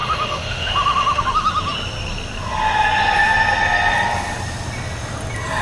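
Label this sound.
voice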